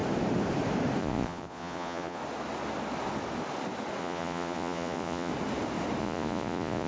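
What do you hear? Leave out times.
A river in flood: fast, muddy floodwater rushing and churning under a bridge, a steady loud rushing of water.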